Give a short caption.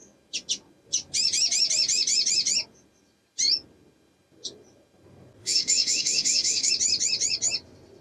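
Female olive-backed sunbird calling in breeding condition.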